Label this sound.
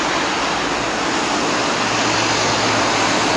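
police siren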